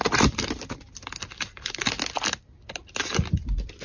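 Foil wrapper of a 2021 Panini Select football card pack crinkling as it is torn open and the cards are pulled out. The crackling is dense for about two and a half seconds, then gives way to a few softer rustles.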